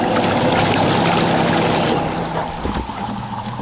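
Boat motor running as the boat moves across the water, with water rushing along the hull and wind. The motor's note drops and the sound eases about three seconds in as the boat slows.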